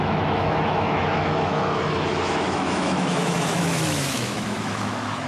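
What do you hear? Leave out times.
A formation of Supermarine Spitfires flying past with their Rolls-Royce V12 piston engines running hard.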